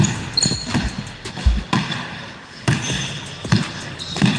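Basketball dribbled on a hardwood court: a handful of bounces, unevenly spaced roughly a second apart.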